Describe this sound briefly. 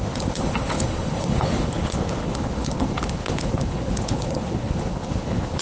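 A pot of stew simmering with a low, steady bubbling, with scattered sharp ticks throughout.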